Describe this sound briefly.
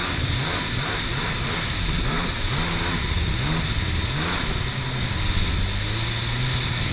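Stand-up jet ski engine running at speed, its pitch rising and falling as the throttle is worked over the chop, with a steady hiss of spray and rushing water.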